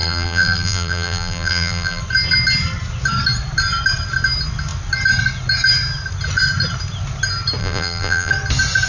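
Bells on a pair of plough oxen clanking irregularly as the animals pull a wooden plough through a field, with short ringing notes several times a second over a steady low rumble.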